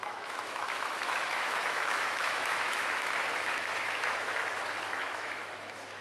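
A large audience applauding, the clapping building about half a second in and tapering off near the end.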